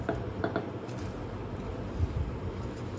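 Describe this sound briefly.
A few light clicks and a soft knock of wooden utensils against an enamel saucepan as cubes are tipped onto simmering instant noodles, over a low steady background.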